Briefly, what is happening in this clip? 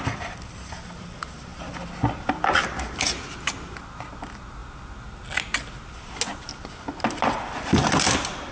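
Vinyl electrical tape being handled, pulled from a new roll and cut with scissors: scattered short crinkling and snipping sounds.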